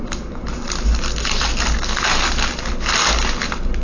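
Foil wrapper of a hockey trading-card pack being torn open and crinkled by hand: a series of crackling rips, the loudest about two and three seconds in.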